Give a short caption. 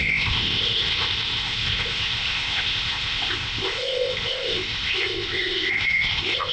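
Silkie chicks peeping: many short, high cheeps throughout.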